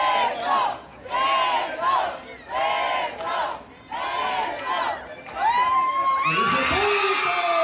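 Lucha libre crowd chanting in rhythm, about one chant a second, then a long drawn-out shout rising in pitch near the end.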